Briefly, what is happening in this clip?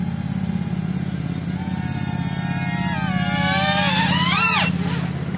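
Rotor X Atom 120 micro quadcopter's brushless motors and propellers whining in flight, the pitch wavering with the throttle.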